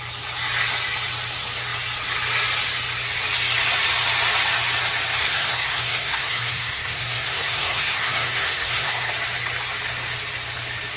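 Hot oil sizzling steadily around a whole red snapper frying in a cast-iron skillet, the sizzle swelling about half a second in as the fish is turned with tongs and settled back in the pan.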